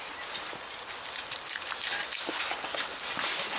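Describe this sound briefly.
Loose clay and straw rustling and crunching, with scattered small clicks. Clay is being packed by hand into the base of a clay furnace, and boots are shifting on straw-covered dirt.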